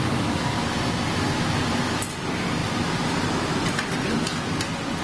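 Steady rushing noise of a commercial kitchen around a multi-basket pasta cooker at the boil. From about three and a half seconds in come several light metal clicks as a utensil stirs in the cooker basket.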